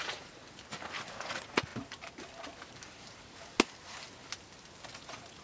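Wood campfire crackling, with scattered sharp pops, the loudest about three and a half seconds in, along with some soft scuffing of someone moving about by the fire.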